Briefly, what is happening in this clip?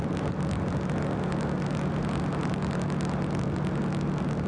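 Buell XB9SX's air-cooled V-twin engine running at a steady cruise, with wind and road noise over it.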